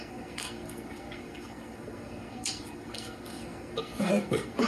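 Close mouth sounds of eating sauced BBQ rib tips: a few sharp wet smacks and clicks, then louder smacking and chewing about four seconds in as a bite goes into the mouth. A faint steady hum runs underneath.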